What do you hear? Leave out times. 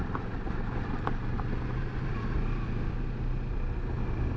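Kawasaki Versys 650's parallel-twin engine running steadily while riding a dirt track, with tyre and road noise.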